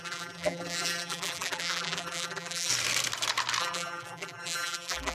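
M&M's candies rattling and clicking against one another, with a plastic candy wrapper crinkling: a dense, irregular run of small clicks. A steady low hum runs underneath and stops near the end.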